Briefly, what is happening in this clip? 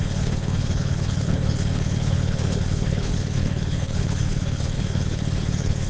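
Harley-Davidson Ultra Classic Limited's V-twin engine running steadily at cruising speed, with wind and road noise.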